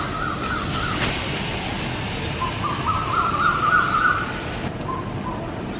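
Birds calling: a wavering, warbling call in the first second and again through the middle, with short higher notes alongside, over a steady background hiss.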